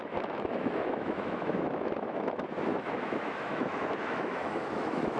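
Airbus A330-300 twin jet engines at takeoff thrust as the airliner accelerates down the runway: a loud, steady rushing noise.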